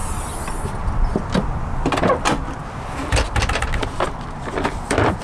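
Clunks and knocks of a Toyota Land Cruiser 100-series rear tailgate being opened and let down, then a boxed socket set being handled on it. The knocks come irregularly, several a second at times, over a steady low rumble.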